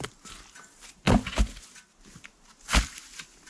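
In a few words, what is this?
digging bar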